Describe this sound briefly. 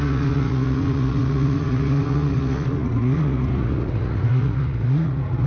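Snowmobile engine running at low to middle revs, its pitch rising and falling with the throttle.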